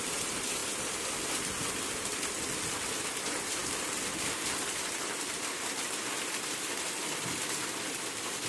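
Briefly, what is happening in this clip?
Heavy rain pouring steadily on trees and a road, driven by wind, as a dense, even hiss.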